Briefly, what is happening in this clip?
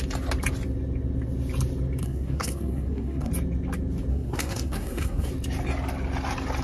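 A man chewing a mouthful of breakfast burrito close to the microphone: scattered mouth clicks and smacks over a steady low hum in the car's cabin.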